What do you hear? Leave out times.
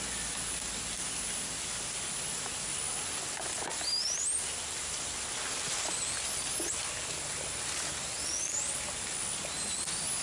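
Tropical forest ambience: a steady high insect drone with a few short rising whistled calls, over scattered clicks and rustles of leafy stems as red colobus monkeys pull at them and feed.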